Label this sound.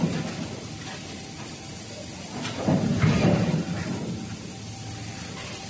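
forging press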